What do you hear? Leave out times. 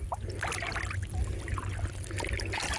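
Water splashing and dripping as hands work a gill net in waist-to-chest-deep water, freeing fish from the mesh.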